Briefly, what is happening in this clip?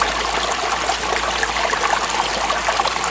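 Running water, a stream trickling and babbling steadily without a break.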